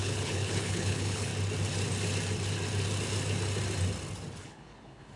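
Electric herb-chopping machine with a rotating stainless-steel bowl running, a steady low motor hum under a broad whir as herbs are chopped; it shuts off about four seconds in and the sound drops away.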